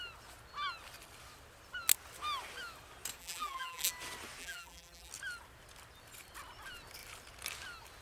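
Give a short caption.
Birds calling over and over in short, quick notes.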